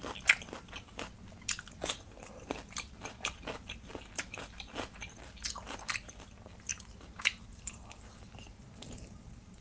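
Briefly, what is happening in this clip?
Close-up eating sounds of chicken leg curry with rice.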